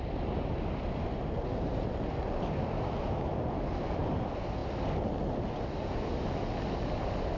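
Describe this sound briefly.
Air rushing over a skydiver's camera microphone: a loud, steady rush of wind buffeting, with a few short hissing surges.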